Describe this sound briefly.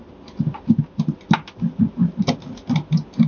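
Hand roller pressing foil-faced sound-deadening mat onto a BMW E30's sheet-metal floor pan.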